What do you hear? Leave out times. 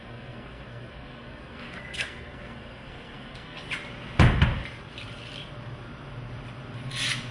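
A large block of clear ice being handled.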